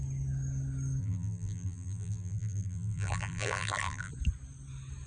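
Water splashing for about a second, a little past two and a half seconds in, as a jungle perch is let go by hand in a shallow creek and kicks away. A steady high insect drone runs behind it.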